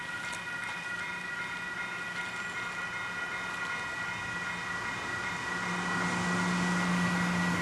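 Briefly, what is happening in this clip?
Approaching train.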